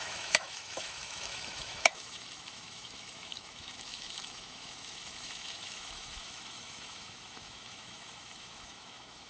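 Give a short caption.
Sliced vegetables frying in a wok-style metal pan over a wood fire, a steady sizzle, with a steel ladle clicking and scraping against the pan as they are stirred.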